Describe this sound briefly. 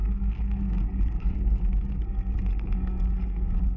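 Wind rushing over the camera microphone on a fast bicycle descent, mixed with the steady hum of the mountain bike's all-terrain tyres rolling on asphalt, pumped to over 3 bar.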